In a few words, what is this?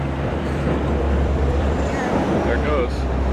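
machinery hum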